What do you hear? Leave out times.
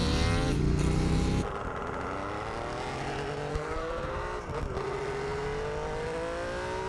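Kawasaki H2 three-cylinder two-stroke engine pulling hard through the gears. Its pitch climbs steadily and drops back at two upshifts, over road and wind noise.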